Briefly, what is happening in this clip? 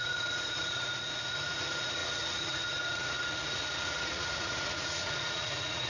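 Two EMD SD70-series diesel-electric locomotives, an SD70ACC and an SD70ACe, pulling hard upgrade under heavy load as they pass close by. A loud, steady, deep engine rumble runs with a steady high whine over it.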